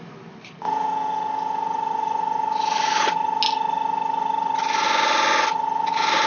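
Wood lathe starting up about half a second in and running with a steady motor whine, spinning a buffing wheel. The turned ash peppermill body is pressed against the spinning wheel, giving a rubbing hiss in two passes, a brief one midway and a longer one near the end; the sound then drops sharply.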